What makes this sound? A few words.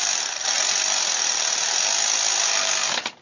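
cordless ratchet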